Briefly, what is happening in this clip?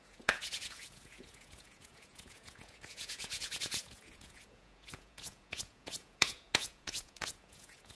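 Hands rubbing together and moving close to the microphone: brief rasping rubs.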